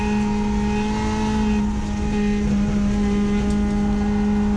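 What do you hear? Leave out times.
Honda Accord's H22A 2.2-litre four-cylinder engine running hard at high revs on track.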